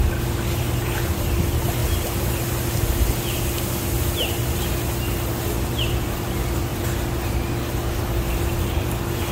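Steady low hum of the pool's circulation system drawing water through the skimmer, with a constant faint tone. Three short, faint bird chirps about four, five and nearly six seconds in.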